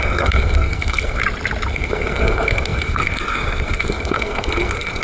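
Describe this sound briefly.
Water sound heard underwater: a muffled, steady low rumble of moving water with scattered sharp clicks and crackles throughout.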